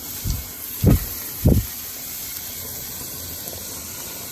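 Three dull knocks, about half a second apart, as chopped garlic, onion and bell peppers are tipped from a glass bowl into a stainless steel pan, with a faint steady hiss beneath.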